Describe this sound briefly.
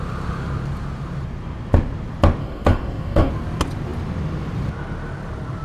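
Cleaver chopping a sausage into pieces on a thick wooden chopping block.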